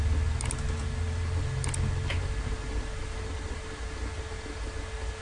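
Computer mouse clicking a few times, about a second in and again near two seconds, over a steady low hum with a faint constant tone.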